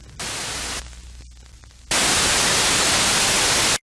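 Static hiss, as from an untuned TV: a short burst about half a second in, then a steady hiss from about two seconds in that cuts off suddenly at the end.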